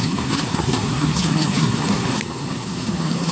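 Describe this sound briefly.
Steady low rumble of a portable gas burner under a boiling pot of clams, with light scattered crinkling clicks as a small sachet of ground pepper is torn open.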